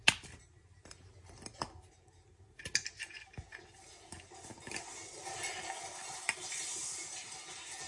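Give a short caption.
A plastic drink bottle being nudged and pawed by a cat on a fleece blanket: a few sharp clicks and taps.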